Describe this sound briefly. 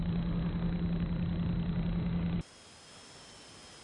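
Loud steady low electrical buzz on the audio channel of an analog FPV video link, which has no microphone connected.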